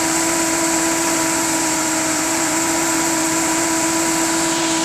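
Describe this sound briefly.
Massey Ferguson 385 tractor's diesel engine running steadily while its hydraulics tip a trolley loaded with earth.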